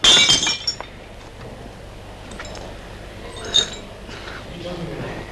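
Glass bottles and drinking glasses crashing to the floor and shattering as a tablecloth is yanked off a table. There are two loud crashes close together with glass tinkling after them, and a single clink a few seconds later.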